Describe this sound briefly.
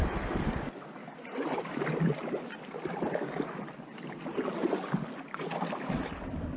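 Creek water rushing around a packraft through a shallow riffle, with wind buffeting the action camera's microphone.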